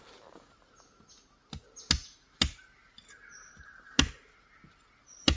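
Irregular sharp taps and knocks of a hiker walking on a stone-paved trail, from footsteps and the bamboo walking stick striking the stones, about five in all. Faint bird chirps sound between them.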